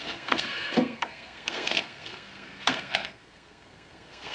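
Wooden beams and planks of earthquake rubble being shifted by hand: a series of knocks, scrapes and creaks, with a short lull about three and a half seconds in.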